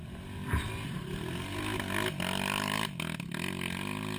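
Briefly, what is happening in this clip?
Dirt bike engine revving hard as the bike climbs up the trail toward and past, getting steadily louder.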